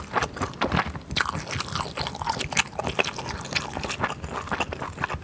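Close-miked chewing of spicy yakisoba made with thick glass noodles and beef brisket: a dense, continuous run of short wet mouth clicks and smacks.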